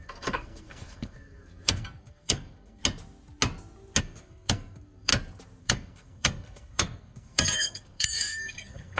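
Small sledgehammer striking steel on a car's front suspension, nearly two blows a second, working the outer tie rod end loose from the steering knuckle. A brief metallic ringing sounds between blows near the end.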